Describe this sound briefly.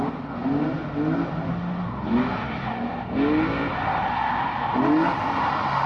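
BMW coupe engine revved hard in short bursts, rising and dropping again and again as the car slides.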